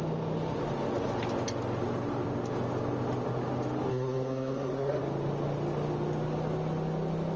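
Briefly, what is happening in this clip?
Mk2 Ford Focus ST's 2.5-litre turbocharged five-cylinder engine heard from inside the cabin under hard track driving.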